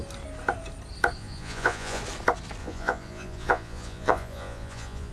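Knife chopping food on a cutting board: seven sharp, evenly spaced strokes, about two a second.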